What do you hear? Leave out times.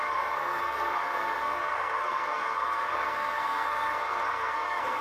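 Record CL1 wood lathe running steadily with a constant motor whine, while a roughing gouge cuts a spinning teak blank, a continuous shaving hiss as the blank is roughed down smooth.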